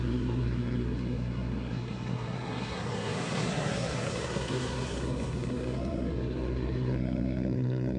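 Boeing Stearman biplane's radial engine and propeller running steadily in flight, heard close up with air rushing past the microphone. A louder rushing noise with a falling pitch swells up about two and a half seconds in and fades out a few seconds later.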